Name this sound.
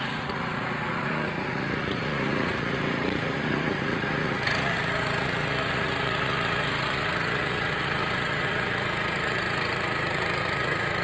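tiller engine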